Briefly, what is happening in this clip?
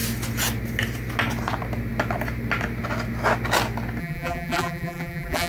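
Oracle cards being drawn from the deck and set upright in a row on a wooden board: scattered soft clicks, taps and slides of card stock.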